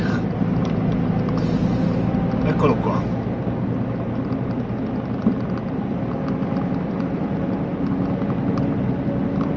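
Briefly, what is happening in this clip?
Vehicle's engine and tyres running at a steady cruising speed through a road tunnel, heard from inside the cab: an even low drone with a few held engine tones.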